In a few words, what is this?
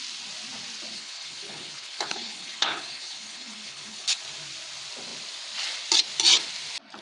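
frying food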